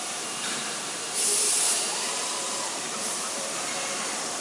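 SOCO SB 80 all-electric CNC tube bender running through a bend, over steady factory noise. A short, loud hiss comes about one and a half seconds in, and a fainter one a little past halfway.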